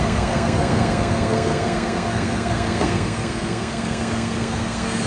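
New York City subway F train standing at the platform, giving a steady hum with rushing noise from its running equipment.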